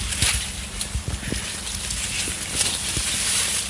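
Footsteps on field soil and corn leaves brushing against the walker and the camera while moving between rows of cornstalks: irregular soft knocks and swishes over a low rumble.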